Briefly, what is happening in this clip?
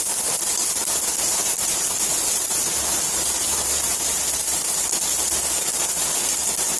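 Button mushrooms and spring onion frying in oil in a wok: a steady crackling sizzle with scattered sharp pops.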